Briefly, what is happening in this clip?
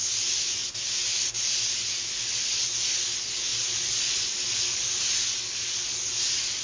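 A small mini jet paint spray gun hissing as it sprays silver basecoat.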